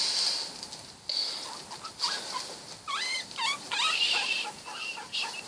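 Guinea pigs squeaking: a quick run of short, high squeaks that slide up and down in pitch, about halfway through, with fainter chirps before and after.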